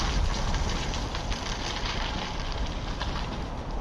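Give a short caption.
Wind buffeting the microphone of a camera on a moving bicycle, a steady low rumble.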